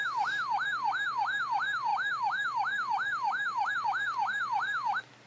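Weather radio's siren-style alert tone going off for a tornado warning: a loud tone falling in pitch over and over, about three sweeps a second. It cuts off suddenly about four and a half seconds in, leaving a steady low hiss and hum from the radio.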